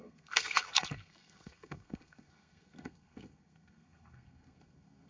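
Handling noises on a fishing kayak: a quick cluster of sharp knocks and clatter about half a second in, then a few lighter knocks, over a faint steady low hum.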